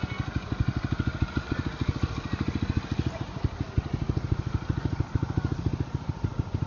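Trials motorcycle's single-cylinder engine running at low revs, a steady fast chugging of about ten firing pulses a second.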